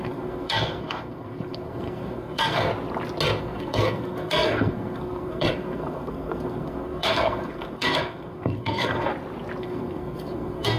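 Spatula stirring a chunky pork-innard and vegetable stew in a pan: irregular scrapes and knocks against the pan, roughly one a second, over a faint steady hum.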